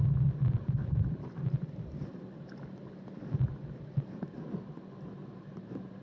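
Underwater rumble and low thumps of shallow water surging at the water's edge, loudest in the first second and a half. After that come a few faint clicks over a steady low hum.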